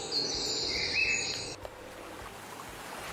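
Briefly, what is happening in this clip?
Built-in white-noise sounds of a Young Living Feather the Owl diffuser cycled one after another: a steady rain hiss.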